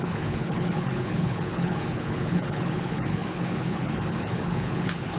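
A steady low mechanical drone runs throughout, with a brief faint crackle of plastic transfer tape being handled about five seconds in.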